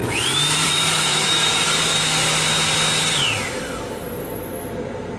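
Hand dryer in an M7 railcar restroom's wash unit running for about three seconds: a motor whine that rises quickly to a steady high pitch with rushing air, then winds down and fades.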